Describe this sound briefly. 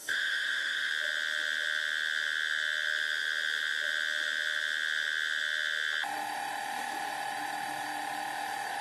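Compressed-air spray gun spraying paint, a steady hiss with high whistling tones, in several separate takes that cut in abruptly one after another.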